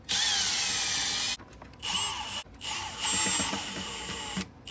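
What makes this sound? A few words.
cordless drill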